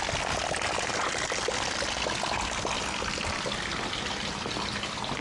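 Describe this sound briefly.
Running water splashing and trickling steadily, a dense patter of small splashes.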